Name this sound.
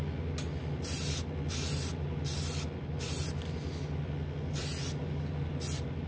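spray can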